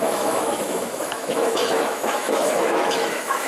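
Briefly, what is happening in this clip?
LNER K4 class steam locomotive 61994 'The Great Marquess' running slowly past at close range, with steam hissing and scattered clanks and clicks from its wheels and motion on the rails.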